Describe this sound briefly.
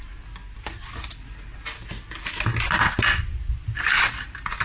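Small craft scissors making short snips into folded cardstock, the snips coming at irregular intervals between pauses. Rustling of the stiff card as it is turned and handled is mixed in.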